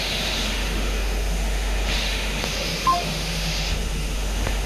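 Low steady motor hum from the small DC motor on the test rig, under handling rustle and a few sharp clicks, with a short two-note phone beep about three seconds in.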